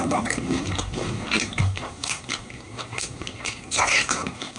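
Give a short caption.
Close-up mouth sounds of eating: wet chewing and smacking of stretchy melted cheese and beef, with crisp crunches of fried hash brown patties coming in several bursts.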